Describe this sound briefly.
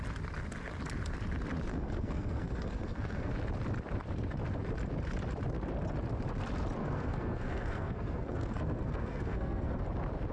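Wind buffeting the microphone and mountain-bike tyres rolling over a dirt trail during a fast descent.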